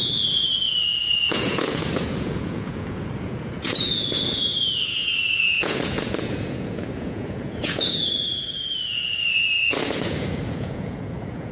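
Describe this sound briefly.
Mascletà fireworks.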